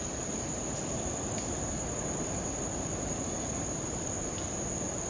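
Rainforest insects calling: a continuous high trill at two pitches, joined after about a second and a half by a faint short chirp repeating about twice a second, over a steady low background hiss.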